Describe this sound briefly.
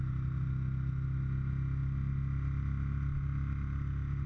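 Aprilia Futura's 1000 cc V-twin engine pulling steadily under way.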